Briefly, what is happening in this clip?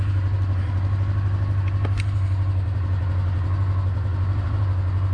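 Quad (ATV) engine running steadily at low speed, a loud low drone, heard close from a camera mounted on the plow-fitted quad.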